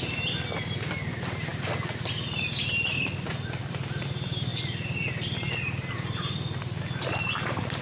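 Tropical forest ambience: small birds calling in short chirping phrases, over a steady high insect drone, with a few faint clicks.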